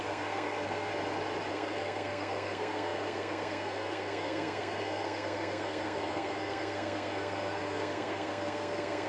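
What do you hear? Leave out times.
Electrolux UltraFlex bagless canister vacuum cleaner running at full power with air drawn through its cyclone and out an airflow meter on the hose: a steady motor whine over rushing air.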